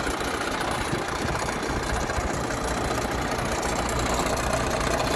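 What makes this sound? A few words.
truck engine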